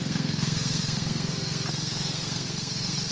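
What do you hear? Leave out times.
Steady outdoor background: a low, even hum with a constant high hiss over it, like distant insects, and no distinct events.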